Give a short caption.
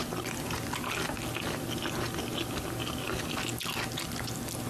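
Close-miked eating sounds of glass noodles (japchae) being chewed: wet chewing and lip smacking with many sharp, irregular mouth clicks, over a faint steady hum.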